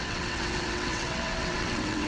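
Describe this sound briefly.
Diesel engine of a large mining haul truck running steadily as the truck drives slowly.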